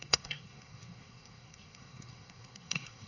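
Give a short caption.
Sharp clicks and clinks of metal cookware and utensils, scattered through.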